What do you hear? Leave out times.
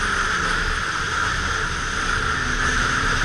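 Snowmobile engine running at riding speed, its pitch rising and falling with the throttle over a steady hiss of wind and track.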